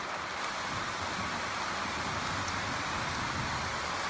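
Steady rain falling on a converted school bus's metal body, heard from inside as an even hiss, with a low rumble swelling through the middle.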